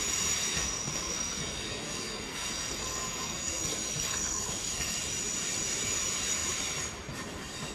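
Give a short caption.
Steel wheels of a slowly moving double-deck passenger train squealing on curved track and points, a high whistling screech that comes and goes in repeated waves over the low rumble of the rolling train.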